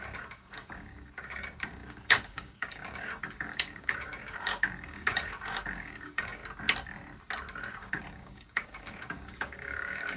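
Hand-cranked post drill turned slowly, boring a number 7 bit through a short piece of Schedule 40 steel pipe: the drill's gears click and rattle over a steady scraping of the bit cutting metal, with a few sharper clicks.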